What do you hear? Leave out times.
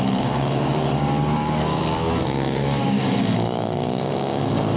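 Pit bike engine revving hard, the pitch climbing through each gear and dropping back as it shifts and slows for corners, several times over.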